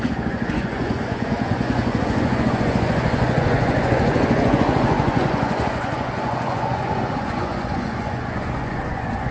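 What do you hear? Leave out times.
A rail trolley (a 'skate') rolling past on the railway track, its wheels running on the rails with a rumble and a faint high ringing note.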